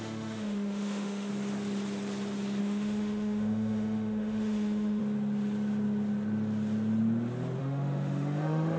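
Jet ski engine running at speed, with wind and water spray rushing past; the engine note rises near the end as the throttle opens.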